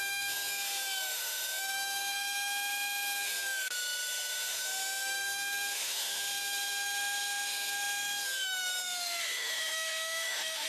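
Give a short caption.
Electric plunge router running with a high, steady whine as its bit cuts into old, weathered wood. The pitch sags briefly each time the bit takes a heavier bite.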